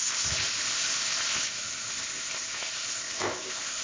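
Freshly added chopped onions sizzling in hot oil in a kadai: a steady frying hiss that eases slightly after about a second and a half. A single sharp click comes near the end.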